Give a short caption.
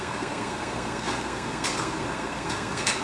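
Tteokbokki broth bubbling steadily at a boil in a shallow pot on a portable gas burner.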